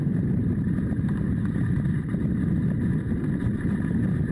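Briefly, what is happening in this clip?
Adventure motorcycle's engine running steadily on the move, with wind and road noise on a bike-mounted camera.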